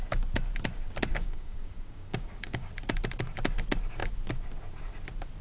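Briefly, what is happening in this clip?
Stylus writing on a tablet: a quick, irregular run of small taps and scratches as letters are written stroke by stroke.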